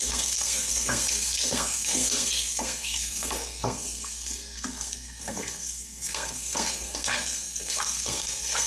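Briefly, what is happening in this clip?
Sliced calabresa sausage and bacon sizzling in a saucepan in their own fat, with an egg frying among them.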